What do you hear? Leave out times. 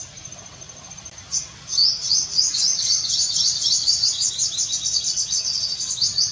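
Male purple sunbird singing.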